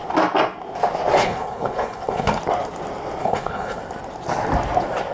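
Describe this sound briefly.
Irregular metal clanks and knocks from hands-on work on a stripped-down motorcycle and its parts.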